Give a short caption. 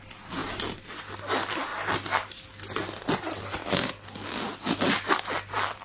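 Disposable gloves crinkling and rustling as they are pulled onto the hands, in short irregular bursts.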